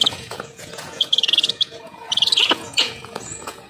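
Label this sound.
animal squeal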